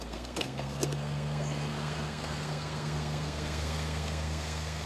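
Small fishing boat's engine running steadily under way, with water rushing past the hull and wind on the microphone. A few sharp clicks come in the first second.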